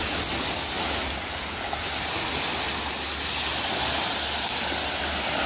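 Small waves washing up on a pebble beach, a steady surf noise, with a low rumble of wind on the microphone.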